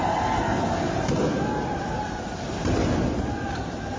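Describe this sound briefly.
Tunnel boring machine grinding through the last rock of the shaft wall at breakthrough: a steady heavy rumble with a wavering mechanical whine. Two sharp cracks of firecrackers go off.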